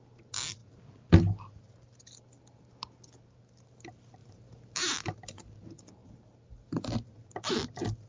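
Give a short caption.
Hands handling stiff poly burlap deco mesh and a plastic canvas wreath form: irregular crinkling rustles, scrapes and small sharp clicks, coming in scattered bursts with short pauses.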